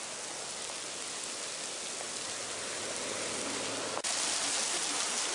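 Heavy rain mixed with small hailstones pelting concrete pavement, a dense steady hiss, with a single sharp click about three and a half seconds in.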